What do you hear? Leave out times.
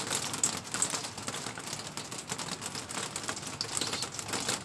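Racing homer pigeon's wings flapping and feathers rustling while the bird is held in the hand.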